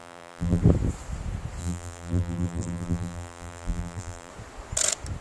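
Wind buffeting the microphone outdoors, an irregular gusty low rumble that sets in just after the start and drops away near the end, with one short sharp click about four and a half seconds in.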